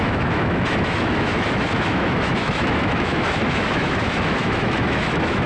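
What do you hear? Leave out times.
Loud, steady wind rush buffeting the phone's microphone while riding a motorcycle.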